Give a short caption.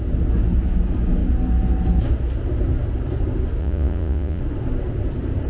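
Steady low rumble of an ITX-MAUM electric train running, heard from inside the passenger cabin.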